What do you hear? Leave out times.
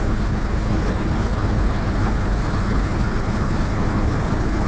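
Hughes 269B light helicopter in steady flight.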